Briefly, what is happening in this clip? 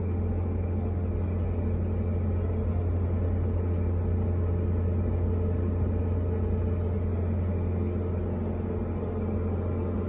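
Engine and propeller of a Diamond DA40 single-engine piston plane running at full takeoff power during the takeoff roll, heard from inside the cockpit. The sound is loud and steady, with no change in pitch.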